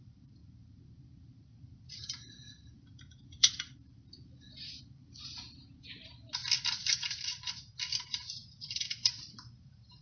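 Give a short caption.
Light metallic clinks, taps and knocks as engine parts and fasteners are handled while the Ferrari 360's intake plenum is refitted.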